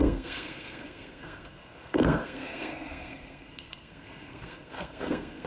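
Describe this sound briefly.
A handful of short, dull knocks and bumps as a wooden cutting board is handled and shifted on a kitchen countertop.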